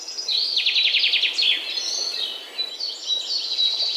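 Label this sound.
birds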